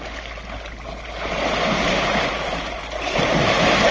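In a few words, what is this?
ambient noise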